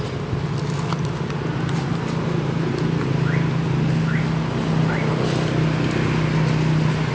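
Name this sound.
engine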